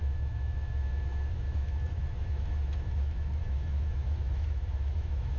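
Cockpit noise of an Airbus A320 accelerating down the runway on its takeoff roll: a loud, steady low rumble from the engines at takeoff power and the wheels on the runway, with a thin steady high tone over it.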